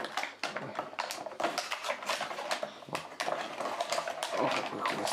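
Clear plastic packaging bag crinkling as it is handled and rummaged through, a dense run of irregular crackles.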